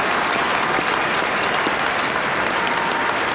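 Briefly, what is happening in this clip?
Hockey arena crowd cheering and shouting.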